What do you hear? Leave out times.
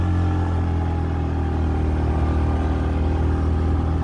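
ATV engine running loudly at steady throttle, its pitch shifting up and down a few times.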